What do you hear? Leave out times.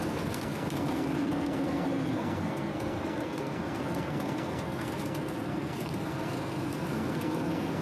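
Fire engine's diesel engine and road noise heard from inside the cab while driving. The engine note rises and falls a few times as the truck speeds up and slows down.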